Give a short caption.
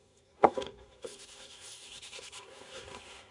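Cloth rubbing over a small wooden plate, a scratchy continuous wiping.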